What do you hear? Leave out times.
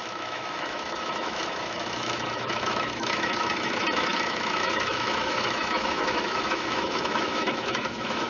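Converted benchtop drill press milling an aluminium block with an end mill at about 1700 RPM.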